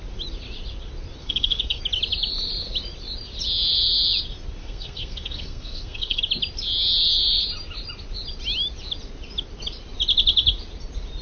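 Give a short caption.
European greenfinch singing. It gives runs of trilling, pulsating notes at varying speeds and intensities, broken up by several long wheezy notes.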